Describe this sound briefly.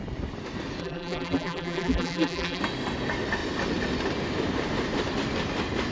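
Freight cars of a passing train rolling by close up, steel wheels clicking over the rail joints with a steady rumble.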